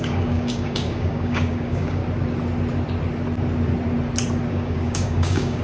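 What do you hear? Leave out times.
Close-miked wet eating sounds: snow crab meat being sucked in and chewed, with sharp lip smacks and mouth clicks at irregular intervals. A steady low hum lies beneath.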